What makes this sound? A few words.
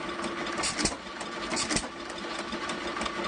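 hit-and-miss engine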